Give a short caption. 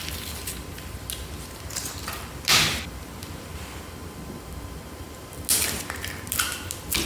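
Bubbly clear blue slime pulled from a plastic container and squeezed by hand, giving bursts of wet crackles, pops and squelches.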